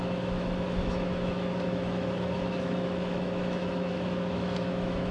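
Steady machine hum made of several constant tones at an even level, with no cutting going on, and a few faint light ticks.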